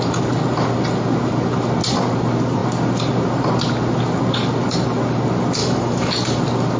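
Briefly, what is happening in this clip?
Close mouth sounds of eating a turkey neck by hand: chewing and smacking as meat is pulled off the bone, with scattered short sharp clicks.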